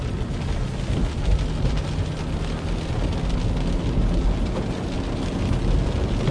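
Steady road, tyre and wind noise inside the cabin of a moving 2006 Honda Accord automatic, with a low rumble and a faint engine hum underneath. The tyres hiss on a wet road surface.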